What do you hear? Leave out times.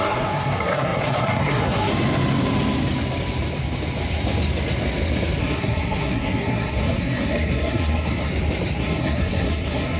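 A passenger train sounds its horn as it reaches the level crossing.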